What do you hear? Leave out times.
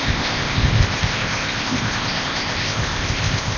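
Steady rain falling, an even hiss with a few faint drips now and then.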